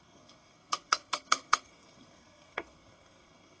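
Five quick metallic taps on a red metal fuel bottle, showing it is metal and not plastic, followed about a second later by one fainter tap.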